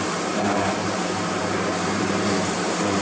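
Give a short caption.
Karcher pressure washer running: the pump motor's steady hum under the hiss of the high-pressure water jet spraying onto a plastic sun lounger.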